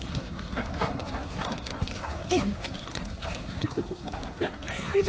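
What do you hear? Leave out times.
White domestic ducks pecking feed pellets from an open hand and off a concrete ledge: a scatter of quick bill clicks and pecks, with water moving beneath them.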